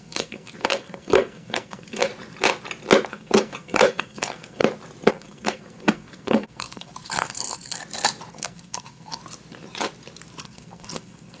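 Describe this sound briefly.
Close-miked eating: biting and chewing crisp-coated fried chicken drumettes, with wet chewing and crackly crunches.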